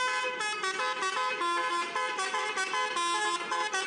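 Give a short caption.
Telolet horn on an Indonesian tour coach playing a fast tune of quickly changing notes as the coach passes.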